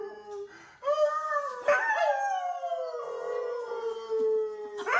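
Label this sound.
dog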